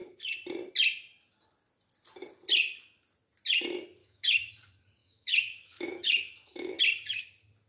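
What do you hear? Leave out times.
Budgerigars chirping and chattering in many short calls.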